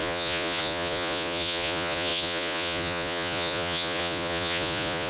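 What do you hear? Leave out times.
Steady hiss of rain falling into an aviary, with short high chirps from small birds scattered throughout.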